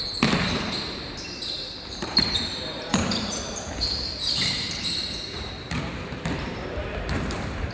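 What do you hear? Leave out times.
Basketball game play on a gym court: the ball bouncing and players' footsteps knocking on the floor, short high sneaker squeaks, and players' shouts, all echoing in the large hall.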